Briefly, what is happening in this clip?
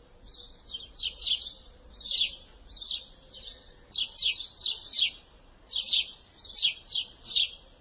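House sparrow chirping.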